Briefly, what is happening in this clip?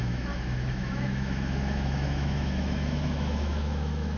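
Grand Central Class 221 Super Voyager diesel-electric unit pulling away from the platform.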